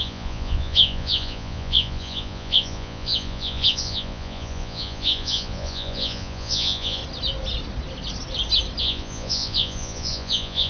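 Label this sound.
birds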